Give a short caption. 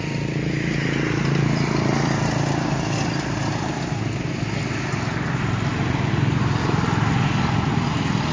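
A motor vehicle passing by.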